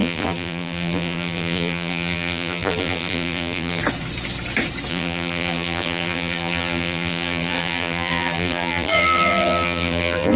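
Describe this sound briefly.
Metal spatula knocking and scraping in a wok as pork adobo simmers in its sauce.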